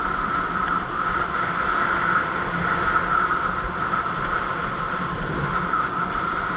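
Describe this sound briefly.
Windsurf board sailing across the water: a steady rush of water and wind on the microphone, with a constant high hum over it.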